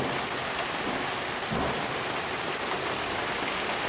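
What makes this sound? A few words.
rain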